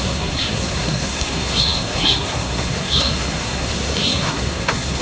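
A small bird calling faintly with short, high chirps, about six of them, roughly one a second, over a steady low background rumble.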